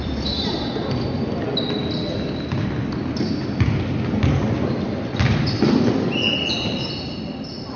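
Basketball play on a gym floor: sneakers squeak in short high chirps and the ball bounces a few times, the knocks loudest around the middle, all echoing in the large hall.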